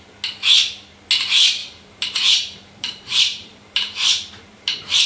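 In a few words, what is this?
knife sharpening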